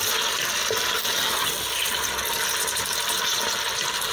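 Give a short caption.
Chopped vegetables sizzling in hot oil in a stainless steel pot as a spatula stirs them, with a few light scrapes and knocks of the spatula against the pot.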